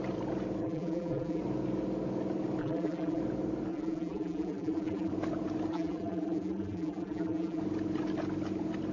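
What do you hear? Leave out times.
A vessel's engine droning steadily.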